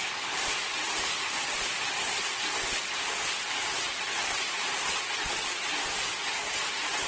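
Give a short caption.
Vertical high-speed film slitting and rewinding machine running steadily, its rollers and plastic film making an even, high hiss.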